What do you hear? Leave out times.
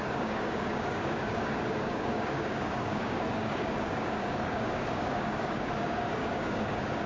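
Steady wind and engine noise inside a Boeing 707's flight deck in flight, an even rush with a low hum and a higher tone held constant under it.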